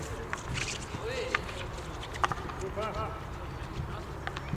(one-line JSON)
{"title": "Ravensberg, Kiel, Deutschland - Field hockey training", "date": "2017-04-14 19:08:00", "description": "Field hockey training (parents team) for fun in the evening\nZoom F4 recorder, Zoom XYH-6 X/Y capsule, windscreen", "latitude": "54.34", "longitude": "10.11", "altitude": "18", "timezone": "Europe/Berlin"}